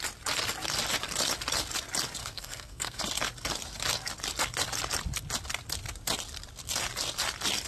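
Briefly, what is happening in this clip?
Dense, irregular crackling and scratching from a brush rubbed and scraped right against the microphone, played as improvised noise.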